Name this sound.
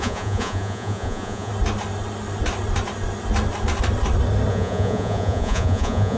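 oil burner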